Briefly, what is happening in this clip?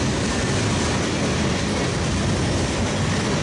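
Freight cars of a passing Norfolk Southern train, boxcars, covered hoppers and tank cars, rolling steadily by.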